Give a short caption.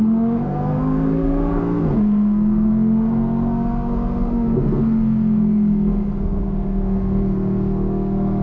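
A 2022 Audi R8 Performance's V10 engine through its Quicksilver exhaust, heard from inside the cabin.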